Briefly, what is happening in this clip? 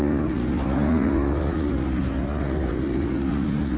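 KTM SX-F 250 four-stroke single-cylinder motocross engine at race pace, revving up hard and dropping back over and over as the throttle is opened and shut.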